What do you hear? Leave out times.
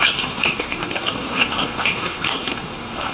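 Close-miked chewing with the mouth closed: scattered soft wet mouth clicks and smacks.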